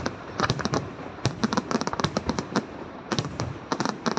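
Aerial firework shells bursting overhead in a dense, irregular string of sharp bangs, several a second.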